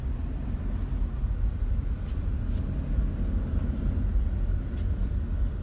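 Steady deep rumble of a car heard from inside the cabin: engine and road noise.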